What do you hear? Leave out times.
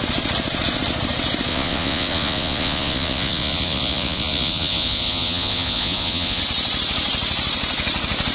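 Homemade engine-driven circular saw bench running steadily, its blade ripping through trembesi (rain tree) timber: a constant engine drone under a high blade whine.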